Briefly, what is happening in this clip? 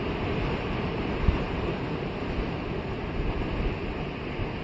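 Surf breaking and washing up a sandy beach, a steady wash of noise.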